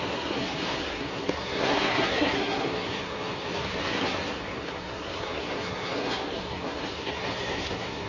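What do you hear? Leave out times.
Estuary waves washing against the bank at a very high tide.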